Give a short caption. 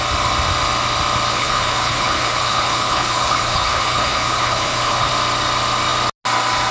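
Subway train's electrical equipment running with a steady low hum and a high whine, as of a train standing still.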